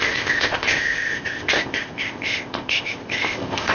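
Craft handling noise: an irregular run of short crackly rasps and clicks, about three a second, from small pieces of tape and a plastic-backed décor transfer sheet being handled.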